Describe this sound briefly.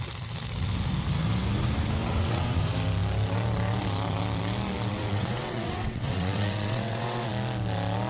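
Several demolition-derby mini truck engines revving up and dropping back again and again, overlapping one another, as the trucks drive and push through the dirt.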